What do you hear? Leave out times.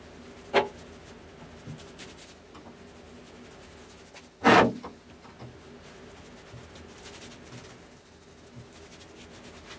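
Paintbrush stroking paint onto a sheet-metal box, a soft scratchy rubbing, broken by about seven sharp knocks against the metal.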